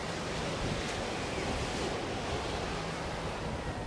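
Ocean surf washing steadily onto the beach, mixed with wind on the microphone.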